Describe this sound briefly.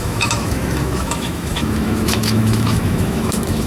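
Dry spices for a rasam being pounded by hand into powder.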